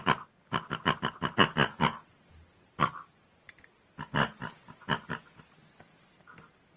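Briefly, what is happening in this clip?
Pig-like grunts and oinks voiced for toy pigs.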